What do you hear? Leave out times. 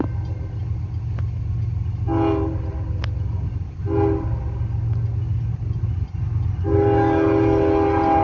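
CSX ES44AC diesel locomotive sounding its horn in four blasts.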